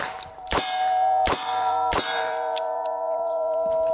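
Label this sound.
revolver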